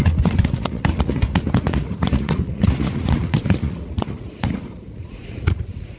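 Aerial fireworks display: a rapid string of bangs and crackles from bursting shells, thinning out to a few scattered bangs about four seconds in.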